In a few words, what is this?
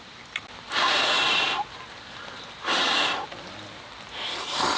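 slurping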